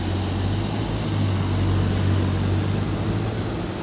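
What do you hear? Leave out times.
Diesel engines of loaded light dump trucks running as they drive past one after another.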